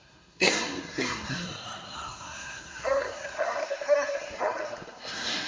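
Solo female voice in an experimental vocal improvisation, amplified through a microphone: a sudden loud animal-like cry about half a second in, then a held, pulsing tone from about the middle to near the end.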